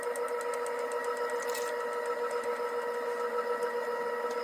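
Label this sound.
potter's wheel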